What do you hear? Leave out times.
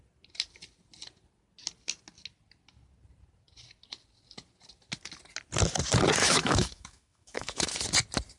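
A disc of lined notebook paper being torn apart by hand: several loud, noisy rips in two clusters, a third and about half-way through, with small rustles and crinkles between them.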